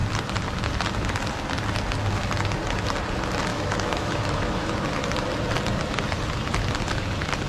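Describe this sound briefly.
Steady rain falling, with many small drop ticks over an even hiss.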